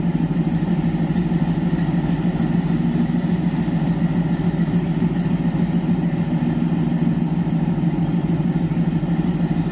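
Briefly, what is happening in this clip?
WDG-3A locomotive's ALCO 16-cylinder diesel engine idling with a steady low hum.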